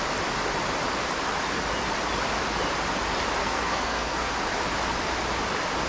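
Steady rush of river water, an even noise with no breaks.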